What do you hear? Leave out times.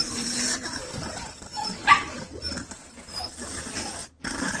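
Long-haired Chihuahua making a run of short, noisy vocal sounds with its mouth open.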